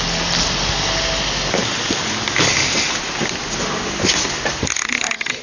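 Footsteps of several people walking on an outdoor path over a steady background, followed about five seconds in by a cluster of sharper clicks and knocks as they pass through a door indoors.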